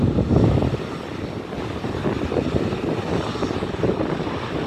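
Airbus A320 jet engines rumbling as the airliner rolls out along the runway after landing, heard from beside the airfield. The sound is a loud, rough low rumble, a little stronger in the first second and then steady.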